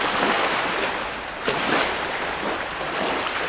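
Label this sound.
lapping waves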